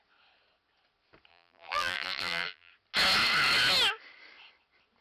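Baby's excited, happy screams: a short, broken squeal about one and a half seconds in, then a longer, very loud shriek that sweeps up and down in pitch.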